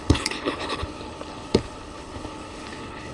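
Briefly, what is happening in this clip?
Five sharp clicks at uneven intervals from a computer pointing device, with a faint brief crackle after the fourth, made while editing handwritten notes on screen.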